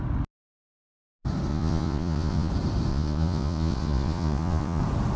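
Road noise heard inside a moving car's cabin: a steady low rumble of tyres, engine and wind. It drops out to dead silence for about a second near the start, then resumes unchanged.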